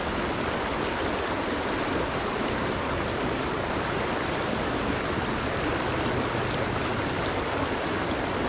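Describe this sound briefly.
Flowing river water rushing steadily, an even, unbroken rush with no separate splashes.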